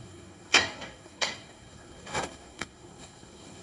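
Wooden spoon stirring watery masala gravy in a pot: three or four short scrapes and splashes, the loudest about a second in.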